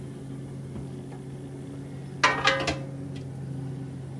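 Glass canning jars, held in a metal jar lifter, knocking as one is lifted from the pressure canner and set down: a quick cluster of three ringing clinks about two seconds in. A steady low hum runs underneath.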